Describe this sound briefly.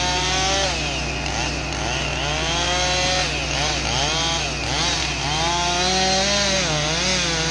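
Husqvarna 576 XP two-stroke chainsaw with a 36-inch bar cutting through a big maple, its pitch rising and falling over and over as the saw bogs and revs in the cut. A steady low engine drone runs underneath.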